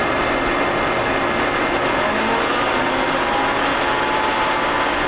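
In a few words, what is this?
router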